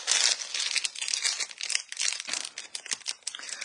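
Crinkling and rustling of material being handled close to the microphone, in irregular crackles that are densest in the first half-second.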